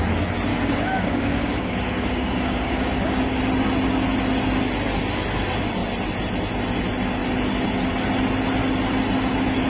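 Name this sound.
excavator engine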